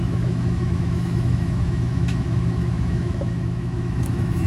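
Steady low machine hum with a few evenly spaced low tones, holding level throughout, with a couple of faint taps of tools and a bottle being handled on a work table.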